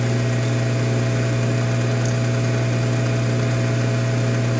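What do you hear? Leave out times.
Hot air rework station running with a steady electrical hum, one strong low tone with fainter higher overtones, while it melts solder paste to seat a surface-mount microphone on a phone circuit board.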